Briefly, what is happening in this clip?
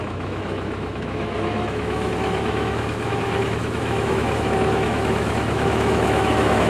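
MTZ-82 tractor's four-cylinder diesel engine running as the tractor drives away over a pile of dry bean plants, growing fainter.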